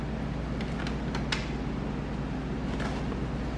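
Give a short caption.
Steady low machine hum, with a few faint clicks and rubs as a wet rag is handled and wiped over a plastic headlight lens.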